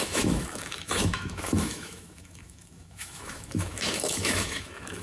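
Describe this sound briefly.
Hands squeezing, folding and stretching a large mass of glossy slime in a glass dish: irregular runs of wet clicks, crackles and air-bubble pops, with short quiet pauses between handfuls.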